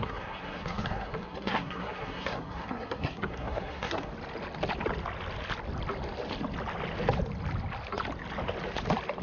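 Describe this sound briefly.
Kayak paddle strokes dipping and splashing into the water, with water washing along the hull and drips and splashes hitting the deck close to the camera in frequent irregular clicks.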